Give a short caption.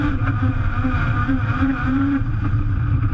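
Race-built Vauxhall C20XE 2.0-litre 16-valve four-cylinder on throttle bodies, heard from inside the cabin of a Class 3 autograss Toyota Starlet, running hard at racing revs. Its pitch climbs and drops again and again as the throttle and the sequential gearbox are worked, over a constant rumble from the car on the rough track.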